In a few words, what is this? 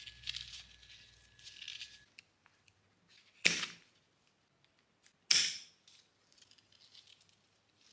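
paper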